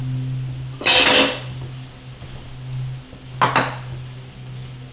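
A metal spoon and a ceramic bowl clattering as chicken is moved from the bowl back into the frying pan: one loud clatter about a second in, and a shorter clink about three and a half seconds in, over a steady low hum.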